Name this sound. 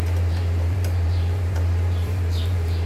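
hand tools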